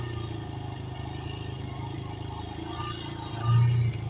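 Dirt bike engine running as the bike rides over grass, getting briefly louder about three and a half seconds in.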